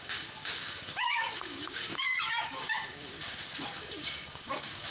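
Six-week-old Shiba Inu puppies giving short, high-pitched yips and whines: a brief call about a second in and a longer run of calls around two seconds in.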